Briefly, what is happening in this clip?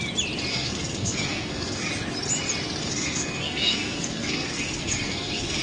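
A chorus of many small birds chirping continuously, over a steady low background noise.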